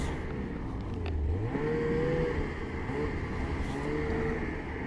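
The Ski-Doo Renegade's 600R E-TEC two-stroke twin runs under way on a packed snow trail. Its revs climb about one and a half seconds in, hold, ease off, and then climb and hold again a couple of seconds later.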